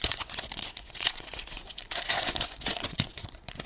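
Foil wrapper of a basketball trading-card pack crinkling and crackling in the hands as the pack is torn open. It makes a dense run of crackles that eases off near the end.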